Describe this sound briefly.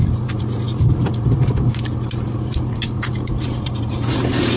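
Light clicks, ticks and small snips of a hard plastic Mini 4WD chassis being handled and trimmed with side cutters, scattered irregularly over a steady low hum.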